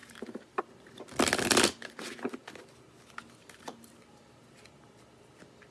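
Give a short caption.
Tarot deck being shuffled by hand.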